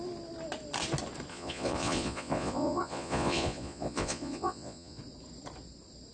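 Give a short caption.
Insects chirring in a steady high drone.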